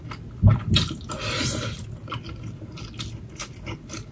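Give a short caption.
Close-up eating of spicy noodles: three slurps of noodles drawn in off a fork, with chewing and small clicks in between.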